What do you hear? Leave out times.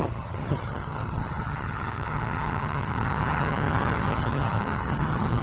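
Interstate highway traffic: tractor-trailers and cars pass with a steady rush of tyre and engine noise, and wind buffets the microphone.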